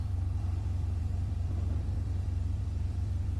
Poznan, Mateckiego, parking lot - construction
new apartments being built in the area. thump of the machines, generators, workers drilling and hammering. (roland r-07)
5 June 2019, 11:30